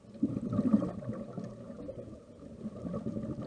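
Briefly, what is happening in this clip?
Scuba diver's regulator breathing heard underwater.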